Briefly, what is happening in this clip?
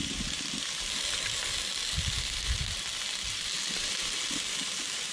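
Sliced bell peppers and onion sizzling in olive oil on a Blackstone 22-inch griddle: a steady crackling sizzle.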